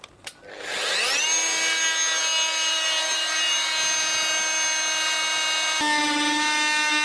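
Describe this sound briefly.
Small handheld electric power tool cutting wood: a few handling knocks.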